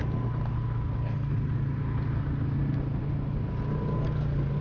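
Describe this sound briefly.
ATV engine running steadily while the quad is ridden along a gravel trail, with a steady higher whine over the low engine hum.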